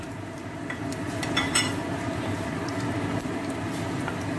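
Whole spices sizzling in hot oil in a kadai while being stirred, with a few sharp clinks of the spoon against the pan.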